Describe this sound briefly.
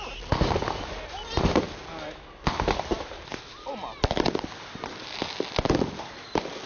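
Fireworks fired at close range in a street: a string of sharp bangs and pops at irregular intervals, with crackling between them. Voices shout in between the shots.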